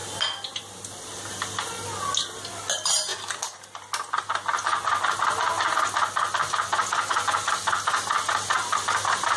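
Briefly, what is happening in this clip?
Metal utensils clinking and knocking against a steel frying pan of hot oil while boondi is fried.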